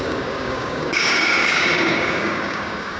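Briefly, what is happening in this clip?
H0-scale model freight train, container wagons behind a GFR LE3400 kW electric locomotive model, rolling along the layout track with a steady running rattle.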